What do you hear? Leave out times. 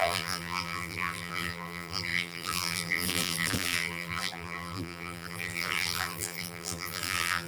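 Cut fish pieces being rinsed by hand in a basin of water, with scattered splashes and knocks over a low steady hum.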